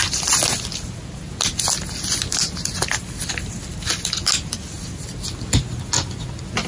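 A plastic tap case handled with gloved fingers: a series of sharp clicks and light scrapes as the clear plastic sleeve slides off and the tap is taken out.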